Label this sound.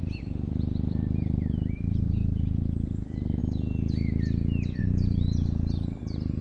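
cat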